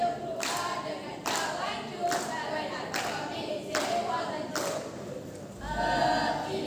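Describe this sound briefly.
A group of young voices singing or chanting together without instruments.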